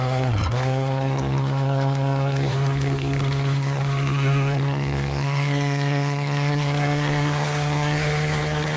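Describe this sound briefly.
Engine of a radio-controlled aerobatic model plane, recorded from a camera on the airframe, running loud and steady at high throttle.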